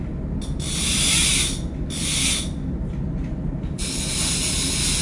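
Hissing noise, in two short bursts in the first half and then steadily from about four seconds in, over a steady low machinery hum.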